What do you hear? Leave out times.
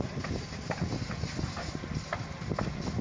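A building fire burning through its roof, with frequent short, sharp crackles and pops over a steady low rumble. Indistinct voices of onlookers are mixed in.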